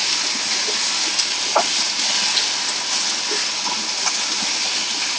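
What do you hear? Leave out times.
Chicken pieces frying in a pan with a little butter.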